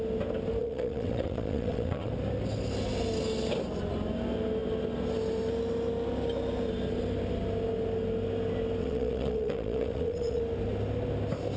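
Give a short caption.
Excavator working a trench: its diesel engine runs steadily under load.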